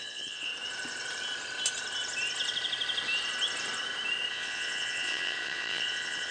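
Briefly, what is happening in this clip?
A dense, steady chorus of calling frogs: a shrill pulsing chorus of many voices with a lower continuous trill beneath it.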